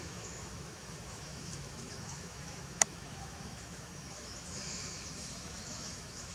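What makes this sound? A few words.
ambience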